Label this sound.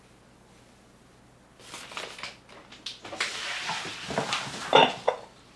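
handling noise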